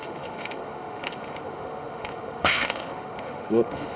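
Handling of a small black plastic box of 209 primers on a workbench: light clicks and taps, then a brief, sharp noise about two and a half seconds in, the loudest sound here.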